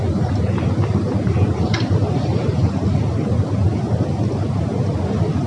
Křižovnické nám., Praha-Staré Město, Česko - Silence in hard time in Prague.
Quiet Prague in hard time, the time with the coronavirus. Person and Prague. Nobody will hear the same silent in one of the most busy place in Prague in future.